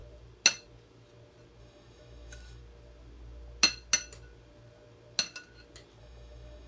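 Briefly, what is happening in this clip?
Metal spoons clinking in a glass mixing bowl as a chickpea salad is tossed.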